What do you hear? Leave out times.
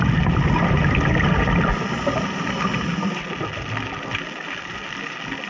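Scuba diver breathing through a regulator underwater.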